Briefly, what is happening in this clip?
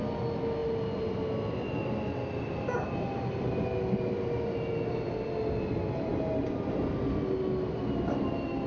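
Seibu Railway electric train's traction motors whining, the tones falling steadily in pitch as the train slows.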